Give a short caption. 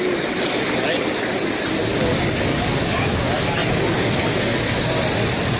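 A car's engine running close by.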